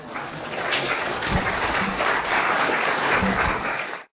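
Audience applauding, building up over the first second and holding steady, then cut off abruptly near the end.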